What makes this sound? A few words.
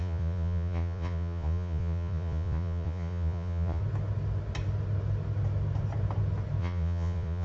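spatula and wok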